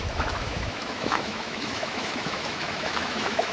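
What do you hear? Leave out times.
A small, shallow mountain brook running over rocks and pebbles: a steady, even rush of flowing water.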